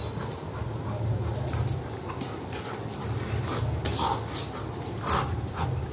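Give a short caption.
A Labrador retriever and a beagle play-fighting.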